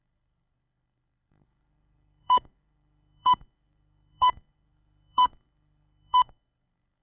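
Countdown leader beeps: five short, identical tone beeps about a second apart, starting about two seconds in, one beep for each number of the countdown.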